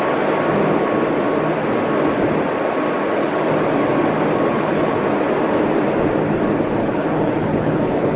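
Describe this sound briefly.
A passenger ferry under way: the steady rush and rumble of the ship and the sea.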